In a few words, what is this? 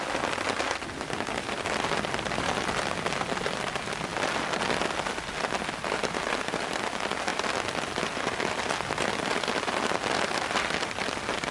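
rain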